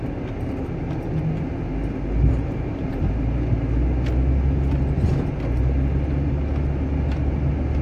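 Old Jeep's engine running at low speed, heard from inside the cab while it drives over rough ground, with light rattling and clicking throughout and a thump about two seconds in.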